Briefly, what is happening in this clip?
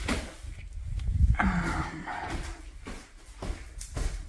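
Plastic drop sheeting rustling and footsteps as someone walks over the sheeting laid on carpet, with handling knocks.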